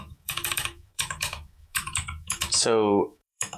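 Typing on a computer keyboard in quick bursts of keystrokes, with a brief vocal sound falling in pitch about two and a half seconds in, louder than the typing.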